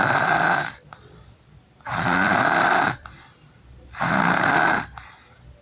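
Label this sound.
child snoring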